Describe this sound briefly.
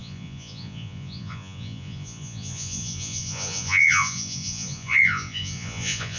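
Small caged sunbird (kolibri wiceh) calling.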